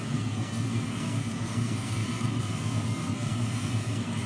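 Airbrush spraying paint at very low pressure to spatter a speckled finish: a high hiss of air that drops out briefly about once a second, over a steady low machine hum.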